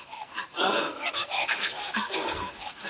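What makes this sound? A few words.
dog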